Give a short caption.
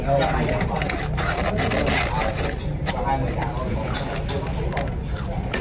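Chewing on a crusty baguette sandwich, with a few sharp clicks and crunches, over faint voices and a steady low hum.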